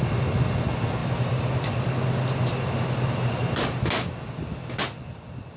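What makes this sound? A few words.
ductwork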